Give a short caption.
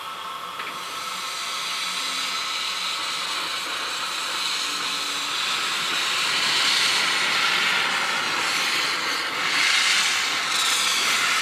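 Peckett 0-4-0 saddle tank steam locomotive starting away: a loud hiss of steam from its open cylinder drain cocks.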